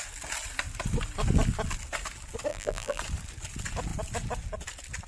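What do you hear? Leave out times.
Hens clucking with many short, repeated clucks as they crowd around a plastic-bottle feeder, with light pecking and scratching clicks.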